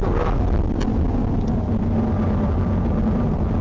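BMW 120d's four-cylinder turbodiesel engine running at a steady pitch with road and tyre rumble, heard inside the cabin at track speed. A faint steady whine comes in about two seconds in.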